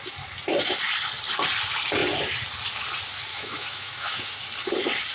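Steel ladle stirring and scraping through vegetables and ground spices in a kadhai, over a steady sizzle of frying in hot oil. The ladle gives several sharp scrapes against the pan in the first two seconds or so, and then the sizzle carries on with lighter stirring.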